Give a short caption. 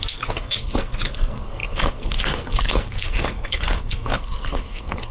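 Close-up crunching and chewing of crisp snake fruit (salak) flesh, a rapid, irregular run of sharp crunches.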